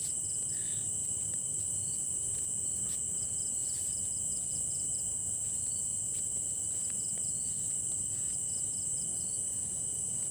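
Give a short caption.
Night insect chorus: crickets trilling in a steady high-pitched drone.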